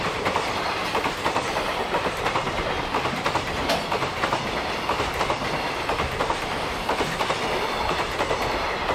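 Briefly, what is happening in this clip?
A level-crossing warning bell rings in an even, pulsing tone.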